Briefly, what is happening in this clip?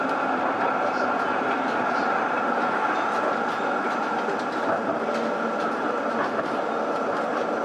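Melbourne tram running along its street track, a steady rolling noise of steel wheels on rail with a steady high hum over it.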